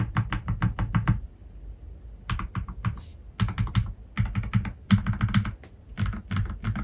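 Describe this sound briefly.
Typing on a modded FL-Esports MK870 tenkeyless mechanical keyboard with Aquaking V3 switches and Keysterine keycaps.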